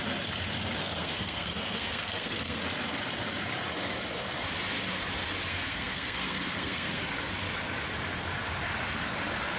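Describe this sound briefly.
HO-scale model trains running on the layout: a steady rushing rumble of wheels on rail and motor hum.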